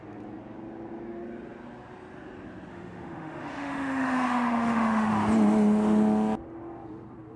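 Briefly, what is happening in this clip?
Rally cars at racing speed.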